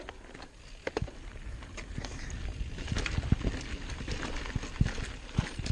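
Mountain bike riding downhill on a dirt forest trail: tyres rolling over dirt and roots, with frequent knocks and rattles from the bike, over a rushing noise that grows louder about one and a half seconds in as the bike speeds up.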